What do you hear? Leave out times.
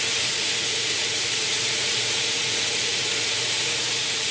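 Marinated steak strips sizzling on a hot ridged cast iron grill griddle.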